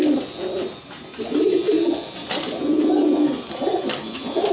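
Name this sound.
pigeon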